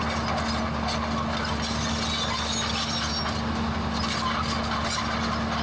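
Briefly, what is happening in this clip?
Komatsu D31A crawler bulldozer's diesel engine running steadily as it pushes soil, a constant low hum with light rattling now and then.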